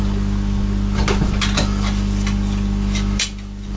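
A few light metallic clicks and ticks of pliers folding a tab washer on the A-series engine block, over a steady electrical hum. A sharper click comes a little after three seconds, and the hum drops out briefly after it.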